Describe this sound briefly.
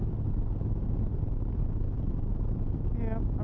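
Harley-Davidson Sport Glide's V-twin engine running at a steady highway cruising speed: a constant low drone under an even rush of road noise.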